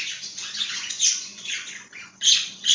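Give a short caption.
A flock of budgerigars chirping and squawking, many short calls overlapping one another throughout, with brief lulls.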